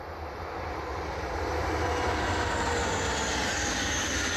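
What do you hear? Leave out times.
Spanish high-speed electric train passing at speed.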